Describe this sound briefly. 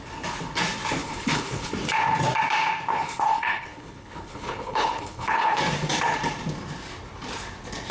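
Plastic water bottle clattering and crinkling on a hardwood floor as a chiweenie puppy bites, pushes and carries it. Irregular knocks and crackles come in clusters, some with a brief ring.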